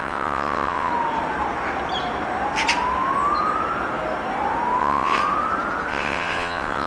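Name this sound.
siren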